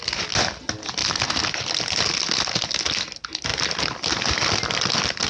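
A plastic bag of Flamin' Hot Crunchy Cheetos crinkling as it is handled close to the microphone: a dense run of crackles with a couple of brief lulls a little past halfway.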